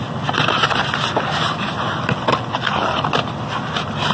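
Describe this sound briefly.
A small cardboard box being handled by hand: a string of light clicks and scrapes.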